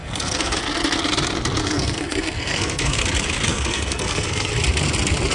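Toy Henry vacuum cleaner pulled along a rough tarmac path, its small plastic wheels giving a steady gritty rumble and rattle.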